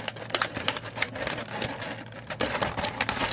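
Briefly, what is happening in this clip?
Plastic blister packaging of an action figure rattling, clicking and crinkling as the figure is worked loose from its tray and ties, a dense run of irregular clicks and crackles.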